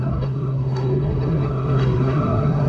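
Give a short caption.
Kubota KX057-4 excavator's diesel engine running steadily.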